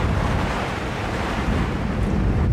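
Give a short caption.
Tropical cyclone wind and heavy rain lashing a sailboat: a loud, steady rush of noise.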